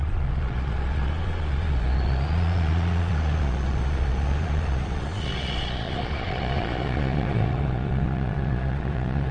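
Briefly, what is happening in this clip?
MAN Lion's City GL NG 323 articulated bus, its diesel engine running with a steady low rumble.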